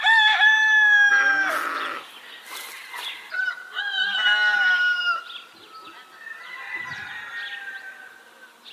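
Animal calls: three long, wavering cries, the first and loudest at the start, the last fainter.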